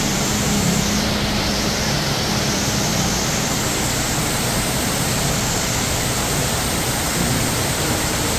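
Steady rushing of water from an indoor artificial waterfall cascading down faux rockwork, an even hiss with no breaks.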